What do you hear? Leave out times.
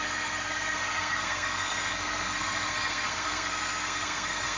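A ProtoTRAK CNC lathe running its spindle at 950 RPM while a carbide insert takes a finish cut along a metal propeller shaft: a steady machine hum with a few constant whining tones.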